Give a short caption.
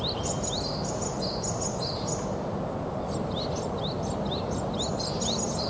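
Many birds chirping quickly and almost continuously, with a couple of short pauses, over a steady rushing background noise.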